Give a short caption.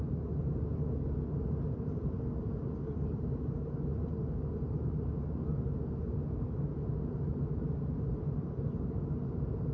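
Steady cabin drone of a Boeing 717-200 airliner: its two rear-mounted Rolls-Royce BR715 turbofans and the airflow give an even, low rushing noise with a few steady hums underneath, unchanging throughout.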